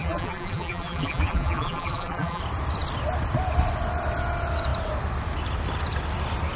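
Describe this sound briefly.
A steady high-pitched insect chorus with an even pulsing texture, over a low steady rumble.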